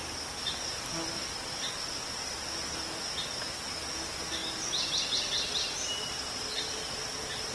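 Steady high-pitched insect chorus with faint chirps scattered through it, and a quick run of about six rising chirps around four and a half seconds in.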